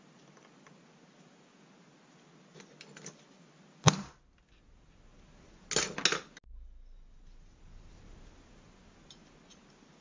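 Small metal hand tools being handled and set down on a workbench: a few light ticks, one sharp click about three and a half seconds in, and a short clatter of clinks around six seconds.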